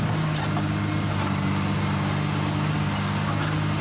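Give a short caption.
Komatsu PC300 crawler excavator's diesel engine running steadily.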